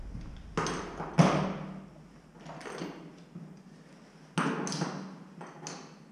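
Metal steering and suspension parts (steel rods and aluminium wishbones) clanking as they are handled and set down on a concrete floor: about half a dozen separate metallic clanks, each ringing briefly.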